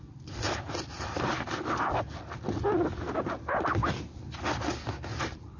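A wet sponge scrubbing over the foam-covered plastic of a scooter, a run of uneven rubbing strokes.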